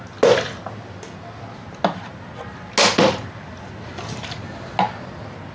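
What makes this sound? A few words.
plastic bottle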